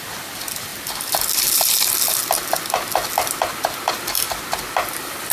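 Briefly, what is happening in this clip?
Black powder-coated rice hulls poured into a cardboard tube: soft rustling hiss in stretches.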